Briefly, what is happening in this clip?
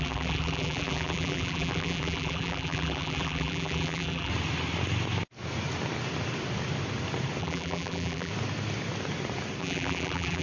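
Heavy rain pouring onto a flooded street, a steady hiss, with the low rumble and splash of motorcycles and cars driving through the floodwater.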